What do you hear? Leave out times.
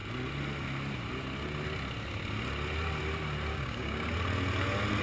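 Polaris Sportsman ATV engine running under way, its pitch rising and falling as the throttle is opened and eased off again and again.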